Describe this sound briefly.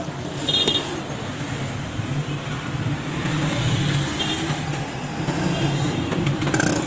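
Road traffic going by: a steady, uneven motor-vehicle rumble.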